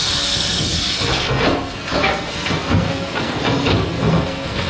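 Heavy earthmoving machinery at work: a diesel engine running with a hiss, then a rapid string of metallic knocks and clanks from about one and a half seconds in.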